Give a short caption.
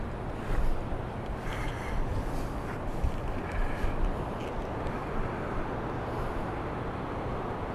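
Wind buffeting the camera microphone in uneven gusts over a low, steady rumble.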